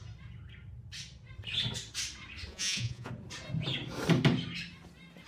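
Small cage birds chirping, short high calls coming about once or twice a second, with a brief handling noise about three and a half seconds in.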